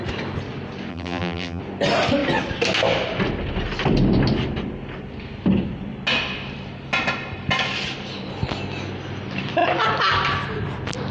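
Scattered knocks and bumps, the loudest about four seconds in, with brief bits of voices over a steady low hum.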